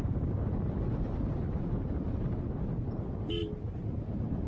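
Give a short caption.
Motorcycle engine running steadily at low speed.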